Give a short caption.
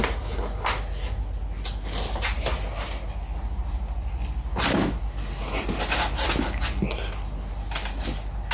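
Scattered light knocks and scrapes from Miniature Schnauzer puppies moving in a plastic dog bed and batting at a hanging cat toy.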